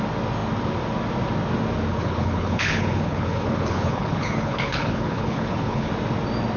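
Steady running hum of a rolled-ice-cream cold pan's refrigeration unit. A sharp click comes about two and a half seconds in, and two lighter clicks about two seconds later.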